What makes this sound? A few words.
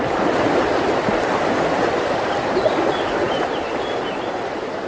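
stream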